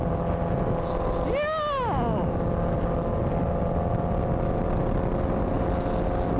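Kawasaki Ninja H2's supercharged inline-four running at a steady freeway cruise, heard from the rider's seat with wind rushing past. About one and a half seconds in, a brief tone rises and falls in pitch.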